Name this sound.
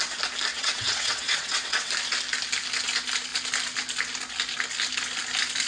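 cocktail shaker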